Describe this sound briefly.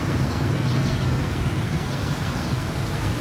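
City street ambience: steady road traffic, with a continuous low engine and tyre rumble.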